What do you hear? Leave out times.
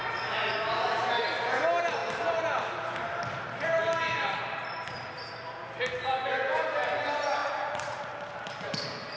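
Basketball game in a gym: a basketball bouncing on the hardwood floor with many short knocks, under continual voices of players and onlookers, echoing in the large hall.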